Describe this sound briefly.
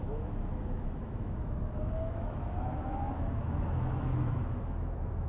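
Road traffic on a city street: a steady rumble of passing cars, with faint voices in the background.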